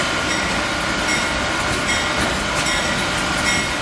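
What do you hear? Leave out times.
An Amtrak P42DC diesel locomotive rolls slowly past at close range with a steady whine.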